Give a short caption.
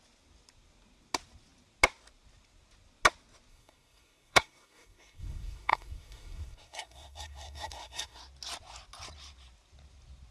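Cleaver chopping a raw chicken on a wooden chopping block.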